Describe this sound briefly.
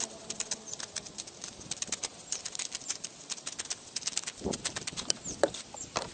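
Scissors snipping through a rubber bicycle tyre: a run of sharp, irregular clicks.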